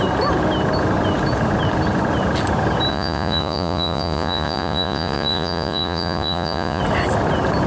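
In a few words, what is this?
bird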